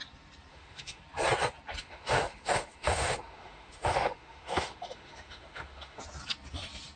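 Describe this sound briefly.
A person slurping sour rice noodles and spicy broth from a bowl.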